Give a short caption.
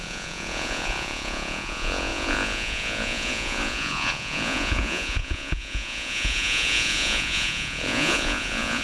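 Husqvarna TC250R motocross bike's engine revving up and falling back again and again as it is ridden hard around a dirt track, with wind rushing over the microphone.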